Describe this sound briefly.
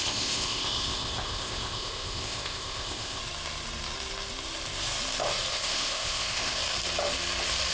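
Fresh moringa leaves sizzling in hot oil in a nonstick kadai while a spatula stirs and tosses them, sautéing the leaves down.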